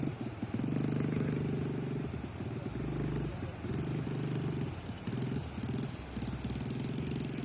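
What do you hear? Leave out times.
Speedboat's outboard motor idling with a steady, rapid throb, over the wash of small waves breaking on the beach.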